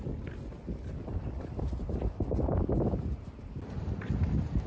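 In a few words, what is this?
wind noise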